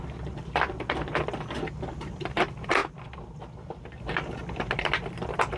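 Irregular plastic clicks and taps from hands working at a toy robot's plastic body, the loudest about three seconds in, over a low steady hum.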